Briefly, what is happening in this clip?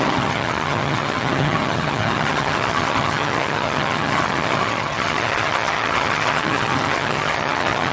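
Heavy rain falling steadily, an even hiss with water running off a roof's eaves.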